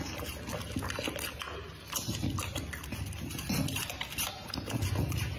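A bully-breed dog chewing raw meat and smacking its lips, a run of quick wet clicks and slurps.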